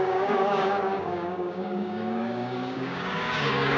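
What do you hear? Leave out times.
Yamaha R1 1000 cc inline-four motorcycle engine in a Fiat X1/9-based race car, revving hard on track.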